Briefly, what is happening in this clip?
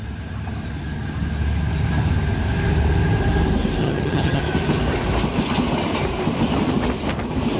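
Sri Lanka Railways Class M9 (Alstom Prima) diesel locomotive passing close by.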